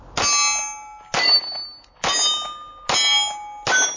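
Bersa BP9CC 9mm pistol fired five times, about a second apart. Each shot is followed by the ringing clang of a hit steel plate target.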